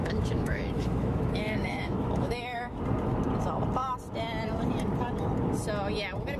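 Steady road and engine noise inside a car cabin moving at highway speed. Voices come and go over it.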